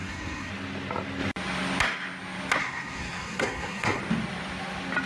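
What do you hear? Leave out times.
Sharp wooden knocks as a hardwood door stile and rail are knocked together during a dry-fit of the frame joint.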